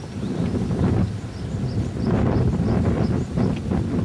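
Wind buffeting the microphone in uneven low rumbles, with a small bird chirping in short high notes about twice a second.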